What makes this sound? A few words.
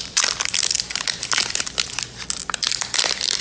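foil wrapper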